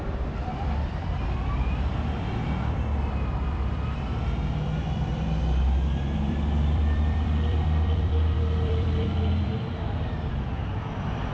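Street traffic: a passing motor vehicle's engine rumble builds, is loudest from about five and a half to nine and a half seconds in, then falls away, with faint whining tones sliding up and down above it.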